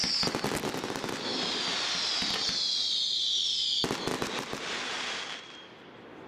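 Consumer firework cake firing: rapid shots and crackling, with a falling whistle at the start and a longer one through the middle. A last cluster of shots follows before the barrage dies down about five and a half seconds in.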